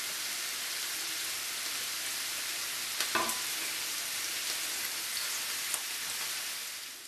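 Carrots, zucchini and broccoli sizzling as they fry in olive oil in a pan, stirred with a wooden spoon, with one brief clack about three and a half seconds in. The sizzle fades out just at the end.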